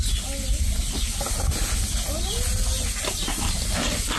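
Gloved hands scooping and scraping wet cement mortar in a metal wheelbarrow, with a few quick gritty scrapes about four seconds in, over a low rumble of wind on the microphone.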